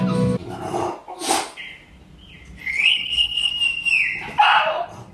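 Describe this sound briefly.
French bulldog whining.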